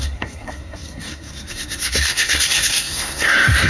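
Light, quick scratching and rubbing against paper, starting about one and a half seconds in after near silence, then a soft hiss and a dull thump near the end as the painted sheet is handled.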